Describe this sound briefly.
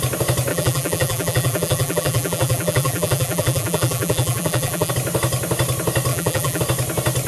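Stuart 5A model steam engine running on compressed air: a fast, even beat of exhaust with hiss and mechanical knocking.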